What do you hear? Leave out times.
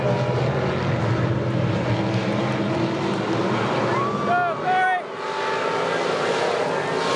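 A pack of dirt modified race cars running hard together, their engines overlapping, the pitch wavering as they power through the turns.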